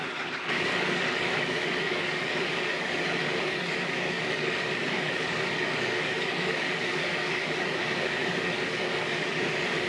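Food processor running steadily, grinding soaked-and-dehydrated almonds into a coarse meal. It gets louder and brighter about half a second in.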